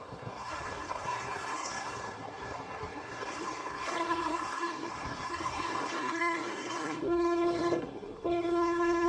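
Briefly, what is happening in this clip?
The train's electric locomotive air horn sounding repeatedly as the train runs.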